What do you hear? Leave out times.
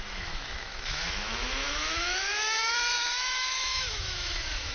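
Vertex .18 two-stroke nitro engine in a 1/10 scale RC truck, revving up and easing off over and over.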